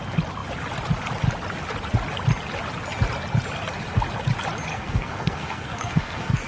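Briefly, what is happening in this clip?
Water lapping and gurgling in a steady wash.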